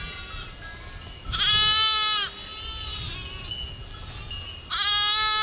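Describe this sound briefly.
Sheep bleating in a grazing flock.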